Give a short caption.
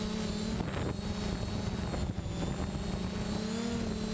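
Six electric motors and propellers of a 3DR Y6 drone running in a steady whine, heard up close from the camera mounted on the drone.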